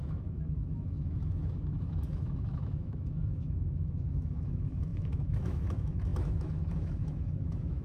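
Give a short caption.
Cabin noise of an Airbus A350-1000 taxiing: a steady low rumble from its Rolls-Royce Trent XWB engines at idle and the airframe rolling along the taxiway.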